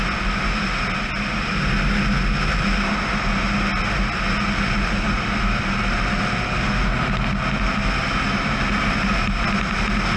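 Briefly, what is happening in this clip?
Kawasaki KE100 dirt bike's two-stroke single-cylinder engine running under way.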